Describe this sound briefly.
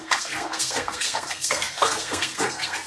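Water splashing and sloshing in a bathtub with a cat sitting in the bathwater.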